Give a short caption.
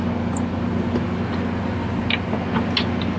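A motor's low, steady hum, with a few faint scattered ticks over it.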